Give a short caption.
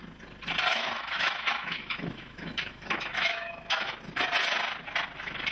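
Stoking a coal-fired steamship boiler: metal tools scraping and clanging in quick, uneven strokes, some leaving a short metallic ring.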